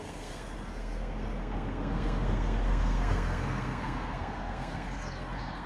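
A road vehicle driving past, its engine rumble and road noise swelling to a peak about two and a half seconds in and then fading away.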